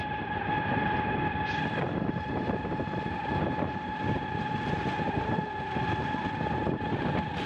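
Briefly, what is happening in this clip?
Riding noise inside an open three-wheeled auto-rickshaw on the move: continuous road and wind noise with frequent knocks and rattles from the frame, under a steady high-pitched whine that holds one pitch throughout.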